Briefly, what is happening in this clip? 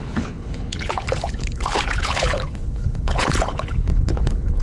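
Water splashing and sloshing at the side of a kayak as a spotted seatrout is lowered from a fish grip and released, with scattered sharp clicks over a steady low rumble.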